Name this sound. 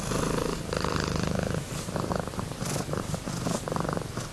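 cat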